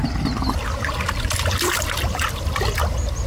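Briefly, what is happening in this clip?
Shallow stream water splashing and sloshing in several short bursts as hands and a rubber suction hose are moved through it. A steady low rumble runs underneath.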